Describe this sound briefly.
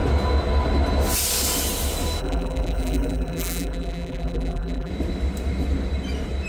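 An EMD GP60 diesel locomotive.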